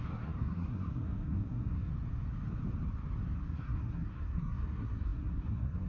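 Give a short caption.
Loud, steady wind noise rumbling on the microphone, mixed with road noise, as heard while riding a bicycle.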